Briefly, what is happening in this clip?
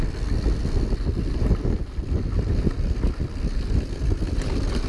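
Wind buffeting the microphone over the rumble and rattle of a cross-country mountain bike descending fast on a dirt singletrack.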